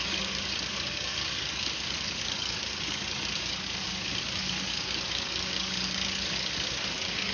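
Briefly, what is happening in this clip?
A JCB tracked excavator's diesel engine running steadily with a low, even throb.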